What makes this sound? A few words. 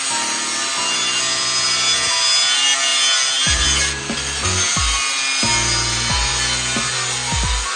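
angle grinder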